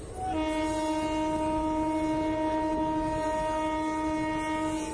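Indian Railways train horn sounding one long, steady blast of about five seconds. Under it is the running rumble of the moving train, heard from an open coach doorway.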